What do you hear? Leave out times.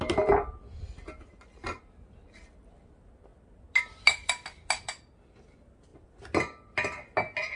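Scattered metallic clinks, knocks and scrapes as a Samsung washing machine's stainless drum is dismantled with hand tools, its metal drive flange prised off.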